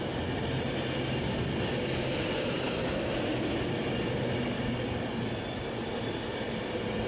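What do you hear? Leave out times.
Avanti West Coast Class 390 Pendolino electric train rolling slowly through the platform as it pulls in.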